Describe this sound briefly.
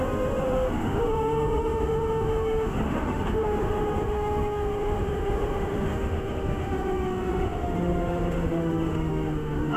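Kawasaki ZX-10R's inline-four engine through an SC Project CRT aftermarket exhaust, under way on the road.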